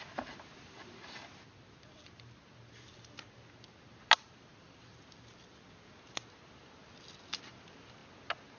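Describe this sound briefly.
Dried salted queen fish being pulled apart by hand: scattered sharp snaps and clicks of dry flesh, skin and bone breaking, about six in all.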